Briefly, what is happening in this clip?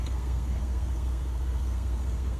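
An engine idling steadily, a constant low hum. Over it come scattered light clicks and taps as small metal parts of the track roller and its bolt are handled.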